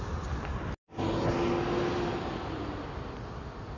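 Road traffic noise from cars passing on a multi-lane road. The sound drops out for a moment about a second in, then comes back with a sharp click and a brief steady tone.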